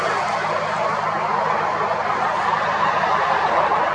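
Steady outdoor background noise: an even hiss with a faint low hum underneath and no distinct events.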